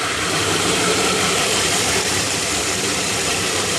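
Monsieur Cuisine Connect food processor's motor and blades running steadily at high speed, whipping eggs and oil into mayonnaise.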